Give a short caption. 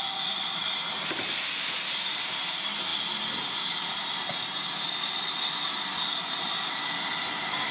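GWR 2884-class 2-8-0 steam locomotive getting under way: a loud, steady hiss of steam.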